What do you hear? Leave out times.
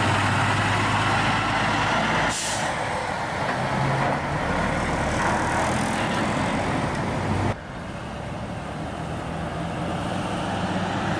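Heavy diesel trucks running along the road, with engine drone and tyre and road noise.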